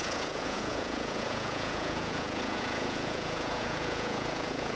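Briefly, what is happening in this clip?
Twin-turbine H135 (EC135) air rescue helicopter running on its pad with the main rotor turning, a loud, steady turbine whine and rotor noise as it readies for take-off.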